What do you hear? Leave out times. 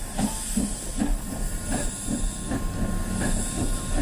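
Beyer, Peacock steam locomotive No. 120 pulling its train away: hissing steam with a regular beat of the moving train as the cars roll past.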